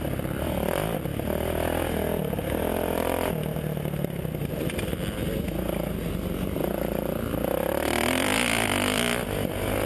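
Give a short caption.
Kawasaki KX450F dirt bike's single-cylinder four-stroke engine at race pace, heard close up from a helmet camera, its pitch rising and falling over and over as the throttle is opened and closed.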